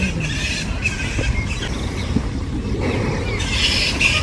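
Wetland birds chirping and calling, with a louder spell of calls near the end, over a low background rumble.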